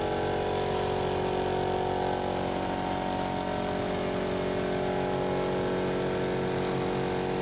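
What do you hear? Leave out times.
Air compressor motor running steadily, with the hiss of a gravity-feed spray gun spraying paint onto a metal railing.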